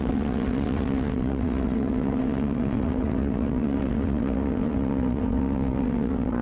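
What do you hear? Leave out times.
Can-Am Renegade 850 XXC quad's Rotax V-twin engine running through a Yoshimura exhaust, holding steady revs while cruising.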